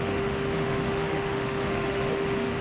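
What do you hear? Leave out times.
Fire apparatus machinery running steadily: a constant engine-and-pump drone with an unbroken mid-pitched hum over it.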